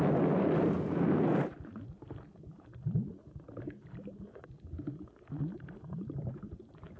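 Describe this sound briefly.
Sound-design effects of the inside of the body.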